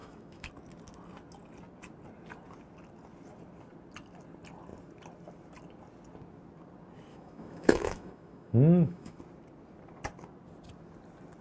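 Close-up chewing of raw bone-in gizzard shad sashimi: faint crunching clicks as the small bones are bitten through. A short loud noisy burst comes about seven and a half seconds in, followed at once by a brief hummed vocal sound.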